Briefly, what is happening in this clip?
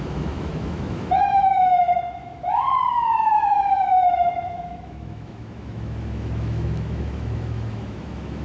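Steel-wheeled New York City subway train running along an elevated station platform, with a rumble and rapid wheel clicks that slowly fade.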